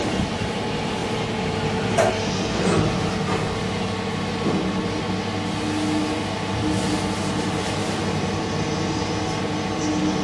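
2012 SMW traction elevator car travelling in its shaft: a steady running hum with faint tones, and a few light knocks along the way.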